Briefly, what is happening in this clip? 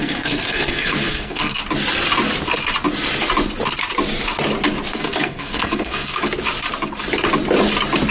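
Rapid clicking and rattling of restraint-chair straps and buckles being pulled tight and fastened by several hands.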